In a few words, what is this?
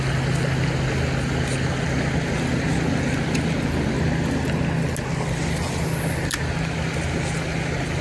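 creek water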